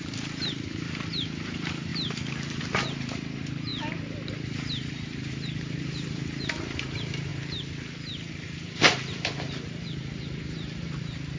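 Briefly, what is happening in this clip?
Outdoor ambience.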